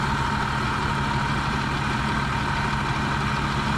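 Mercedes-Benz M111 four-cylinder petrol engine idling steadily with a valve-train ticking, which the owner puts down to the valves after the engine overheated with a blown head gasket.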